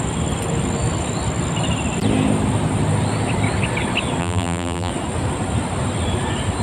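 Riverbank ambience: a high steady insect buzz that drops away about two seconds in, with scattered short bird chirps over a steady background hiss.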